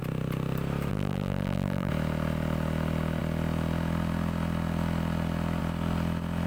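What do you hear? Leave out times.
Yamaha NMAX 155 single-cylinder scooter engine running through an aftermarket stainless-steel F2racing slip-on exhaust.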